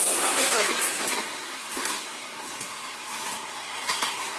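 Passenger train coaches rolling past close by, their wheels clattering over the rails. About a second and a half in the sound drops to a quieter, more distant rumble with a few sharp clacks.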